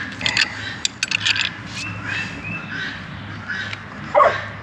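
A dog barks once near the end, after a quick run of light clicks and clinks in the first two seconds.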